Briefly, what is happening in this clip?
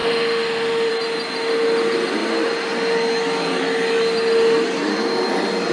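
Upright vacuum cleaner running steadily as it is pushed over carpet, a constant motor sound with a steady mid-pitched hum and a faint high whine.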